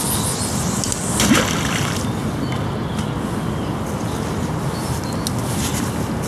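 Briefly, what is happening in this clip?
Steady rush of flowing river water.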